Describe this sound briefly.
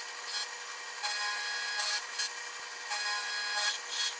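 An end mill on a milling machine cutting flats into a round part, a steady scraping cutting noise with steady whine tones from the machine.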